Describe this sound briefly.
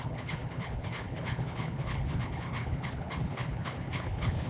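Yamaha Bear Tracker 250 quad's single-cylinder engine running steadily after a carburettor rebuild, with sharp cracks now and then.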